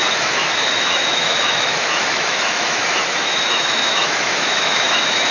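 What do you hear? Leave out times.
Steady heavy rain, an unbroken hiss.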